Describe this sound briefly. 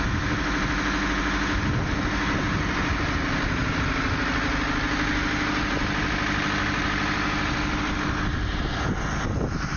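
Air-cooled four-cylinder Deutz diesel engine running steadily.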